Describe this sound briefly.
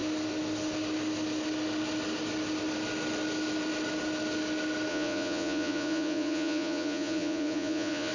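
Twin jet engines of a Boeing 777-200 airliner running at idle as it taxis: a steady rush of noise with a constant droning tone underneath.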